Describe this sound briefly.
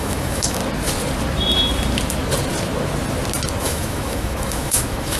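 Fluffy glitter slime kneaded and stretched by hand, giving scattered sharp clicks and pops as trapped air bursts, with two louder pops late on.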